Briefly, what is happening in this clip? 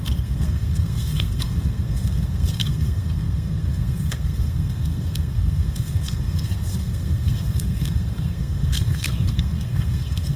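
Steady low outdoor rumble with scattered faint clicks and crackles.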